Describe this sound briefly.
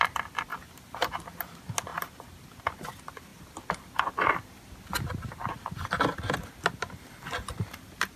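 Needle-nose pliers clamping a butt splice connector onto a wire by hand: scattered faint clicks and taps of the metal pliers and wire, with a few short rustling scrapes.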